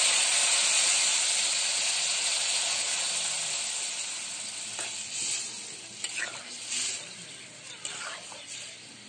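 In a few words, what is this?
frying pan sizzle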